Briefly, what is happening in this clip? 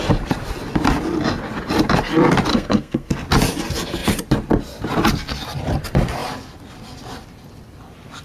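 A cardboard box being opened and unpacked by hand: cardboard and moulded pulp packing scraping, rustling and knocking in irregular bursts.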